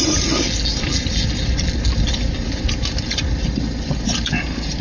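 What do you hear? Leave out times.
Eating sounds of people having jjajangmyeon noodles and fried tangsuyuk pork: chewing, with small clicks and scrapes of chopsticks on plastic bowls.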